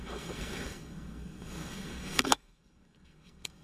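Steady low background hum with some handling rustle, then a sharp double clunk about two and a half seconds in, after which the outside background cuts off abruptly: a Vauxhall Astra's door being shut. A couple of faint clicks follow in the quiet cabin.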